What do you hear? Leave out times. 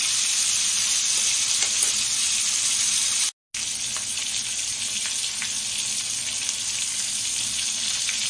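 Two beef steaks frying in butter in a nonstick wok, a steady sizzle throughout.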